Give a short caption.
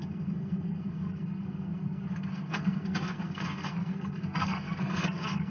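Kitchen handling noises.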